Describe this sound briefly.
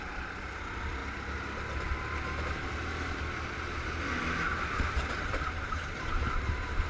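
Go-kart engine running hard on a lap, its pitch rising and falling through the corners, heard from the onboard camera on the kart. Tyres squeal several times in the bends, over a steady low rumble.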